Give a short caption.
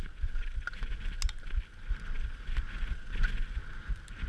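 Mountain bike ridden down a rough, muddy track, picked up by a chest-mounted camera: constant low rumble with many knocks and thumps from the bumps, and a steady high hum.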